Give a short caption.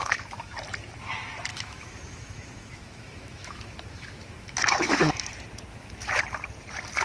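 Hands splashing and sloshing through shallow muddy water, in short irregular bursts.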